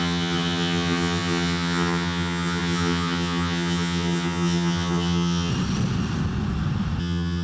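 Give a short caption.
Boeing 737 jet engines spooling up for take-off.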